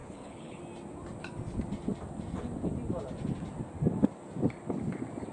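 Open-air ambience on a cricket field: faint, scattered voices of players calling out, with a few short knocks, strongest about four to five seconds in, over a steady high hiss.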